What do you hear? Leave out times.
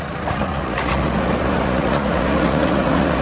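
JCB backhoe loader's diesel engine running hard and steadily as the front bucket pushes soil, its note shifting as the revs change.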